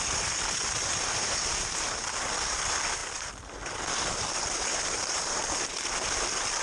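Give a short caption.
Skis scraping and hissing over firm, chopped snow through a run of turns, with wind rushing over the microphone.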